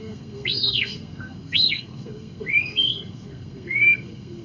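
Handler's shepherd's whistle blown as four short notes about a second apart, each a quick sweep up and down or up and level in pitch: whistle commands directing a sheepdog working sheep.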